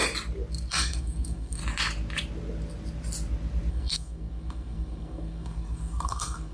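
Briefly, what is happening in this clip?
Small hard plastic cases handled close up: irregular clicks, taps and scrapes as a lid is opened, shut and the case turned in the fingers.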